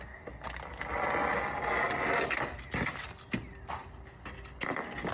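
Plastic parts packaging being torn open and handled: a rasping tear lasting about two seconds, followed by a few sharp clicks of small parts.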